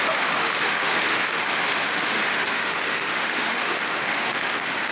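Spectators applauding, many hands clapping together, the clapping slowly dying down.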